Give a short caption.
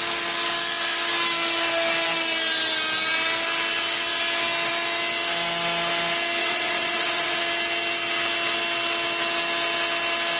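Handheld electric cutoff tool with a diamond-enhanced grout blade running steadily while cutting out a grout line between ceramic floor tiles.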